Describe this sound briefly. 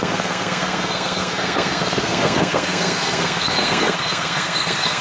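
A vehicle engine running with a fast, even pulse, with road noise heard from on board as it drives along.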